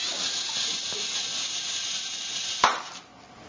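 LEGO Mindstorms NXT robot's motors and plastic gears grinding for about three seconds, a ratchet-like mechanical noise that ends with a sharp click.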